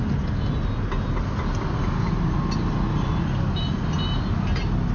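Street traffic: a steady low rumble of passing vehicles, with a few faint light ticks and short high tones scattered over it.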